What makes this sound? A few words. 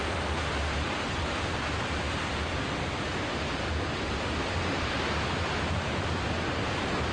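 ship at sea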